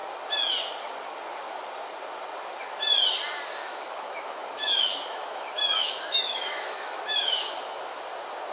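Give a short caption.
A bird calling repeatedly.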